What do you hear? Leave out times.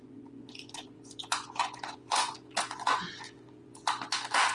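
Small taped cardboard box being handled and picked open.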